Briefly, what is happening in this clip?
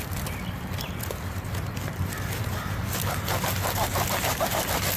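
A Mora Eldris knife sawing through the stem of a large morel mushroom at ground level.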